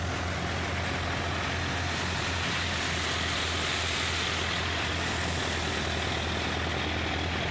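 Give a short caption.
A tractor-driven wheat thresher running steadily: the tractor's engine turns the thresher through a long PTO shaft, giving a constant low engine drone under a continuous rushing noise from the threshing machine as wheat sheaves are fed in.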